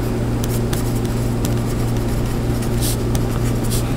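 Pencil writing on paper: faint scratching strokes as a word is written, over a steady low hum.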